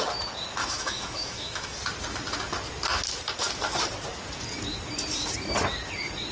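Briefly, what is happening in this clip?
Scissors snipping through a sheet of paper, a run of short sharp cuts with the paper rustling as it is turned.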